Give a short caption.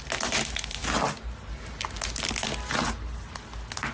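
Crunchy slime packed with small red beads being sliced with a blade, a dense run of sharp crackles and clicks.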